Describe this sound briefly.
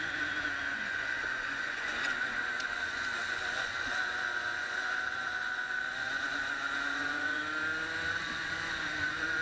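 Racing kart engine heard from on board at race speed, its pitch climbing along each straight and dropping away into each corner, several times over.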